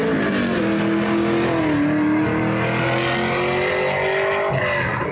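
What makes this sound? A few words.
race car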